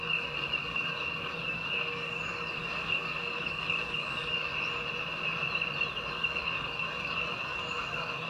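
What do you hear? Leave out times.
Freight train of oil tank cars rolling past, played from a railcam stream through laptop speakers.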